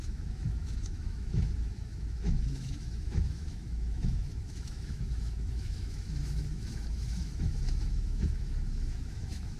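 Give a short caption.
Steady low rumble of wind on the microphone and motorboat traffic, with water washing along a gondola's hull.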